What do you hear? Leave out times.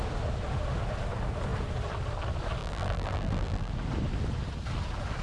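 Wind buffeting an action camera's microphone during a fast downhill ski run, a steady low rumble, with the K2 skis hissing and scraping over packed, groomed snow.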